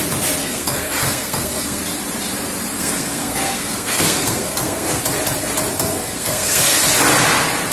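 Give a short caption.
Trumpf Trumatic 500 CNC punching press punching sheet metal: a quick, uneven series of sharp punch strokes over a steady hiss.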